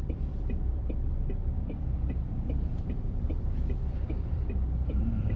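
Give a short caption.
Articulated lorry's diesel engine running slowly at low revs, a steady low rumble heard from inside the cab.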